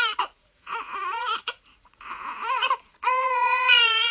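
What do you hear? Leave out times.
Young infant crying in a series of wailing bouts with quiet gaps between them, each cry wavering up and down in pitch.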